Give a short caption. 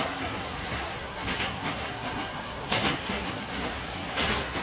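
Osaka Municipal Subway 66 series train running along the line, with a steady rumble of running noise and the wheels clicking over rail joints again and again at uneven intervals.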